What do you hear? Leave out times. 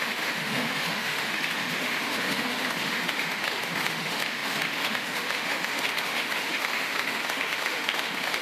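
Large audience giving a standing ovation.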